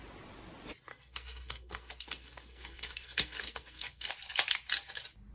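Capsules being pushed out of a foil blister pack: a quick run of crackles, pops and tearing from the foil backing, starting about half a second in and loudest near its end, after faint room hiss.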